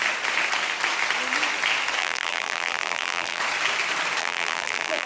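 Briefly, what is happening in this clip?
An audience applauding in a long, steady round of clapping.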